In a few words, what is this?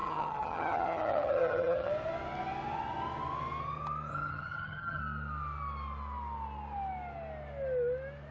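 siren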